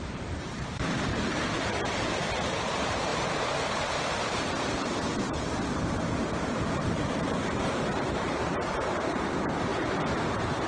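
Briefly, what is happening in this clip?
Ocean surf breaking and washing up a sandy beach, heard as a steady rushing wash.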